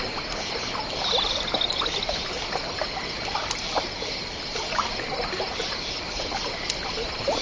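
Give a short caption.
Frogs calling over a steady high-pitched insect drone.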